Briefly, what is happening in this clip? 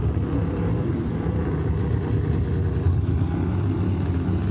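Junior dragster engines.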